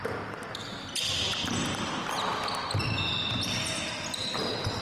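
Basketball game on an indoor court: sneakers squeaking on the floor in many short squeals, with a ball bouncing.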